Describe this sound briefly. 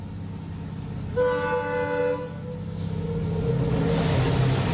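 A WDP4-class EMD diesel locomotive approaching through a rail tunnel, its engine rumble growing steadily louder.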